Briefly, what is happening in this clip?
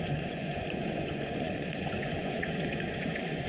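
Steady underwater hum and hiss, the sound of the sea heard through an underwater camera, with a few faint scattered clicks.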